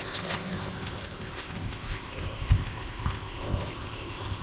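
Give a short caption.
Mahindra Arjun 555 DI tractor's four-cylinder diesel engine running steadily under load while pulling a fully loaded trolley.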